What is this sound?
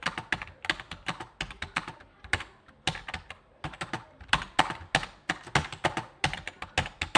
Sound effects > Objects / House appliances
Computer Keyboard Typing
Me typing on a computer keyboard. Recorded with Android mobile phone.
typing, keyboard, computer, type